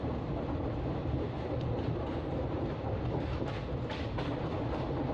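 A passenger train running on the rails, heard from inside the coach at the window: a steady rumble of the wheels, with a run of sharp clicks and knocks in the second half.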